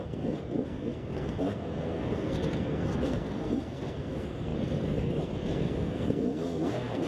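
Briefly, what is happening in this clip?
Yamaha YZ250X two-stroke single-cylinder dirt bike engine heard from on the bike, revving up and dropping back over and over as it is ridden slowly over logs and rocks.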